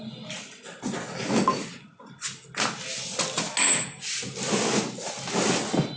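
Cardboard box and plastic packaging being handled and rummaged through: irregular rustling and scraping, with a sharp click about three and a half seconds in.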